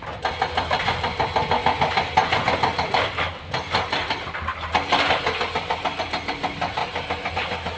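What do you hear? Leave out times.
Diesel engines of heavy earthmoving machinery, an excavator and a dump truck, running with a fast, even engine pulse.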